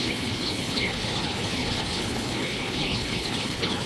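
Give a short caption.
Many birds chirping and calling over a steady outdoor background.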